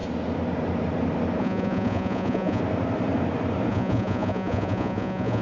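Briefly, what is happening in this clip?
EMD F40PH diesel-electric locomotive's V16 two-stroke engine running with a steady, deep drone as the Caltrain commuter train pulls out.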